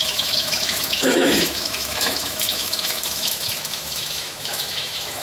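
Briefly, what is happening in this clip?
Tempeh deep-frying in hot oil in a wok, a steady crackling sizzle.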